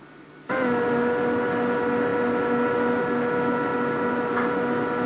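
A boat's engine running with a steady, loud hum and a low throb pulsing about twice a second. It starts suddenly less than a second in.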